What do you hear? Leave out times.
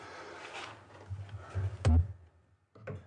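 Cordless drill running in short spells with a steady whine.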